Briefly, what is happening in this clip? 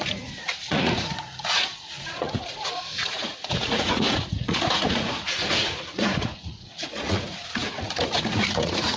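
Hand trowel slapping and scraping cement mortar onto the underside of a concrete beam: irregular scrapes and sharp taps.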